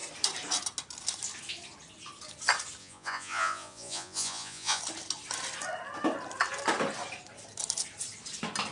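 Utensils and dishes clinking and clattering as fried banana fritters are put onto a plate: a string of irregular sharp clinks and knocks.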